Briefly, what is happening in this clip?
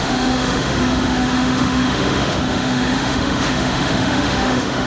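Construction machinery engine running steadily with a constant low hum, with workers' voices in the background.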